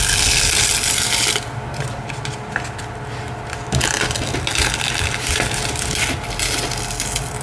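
Crinkly material rustling as it is handled, with a few light sharp clicks or taps in the second half.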